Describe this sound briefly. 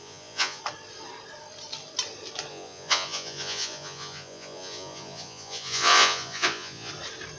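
Hardened peanut chikki being snapped into pieces and lifted off a steel plate: scattered sharp clicks and taps of brittle candy on metal.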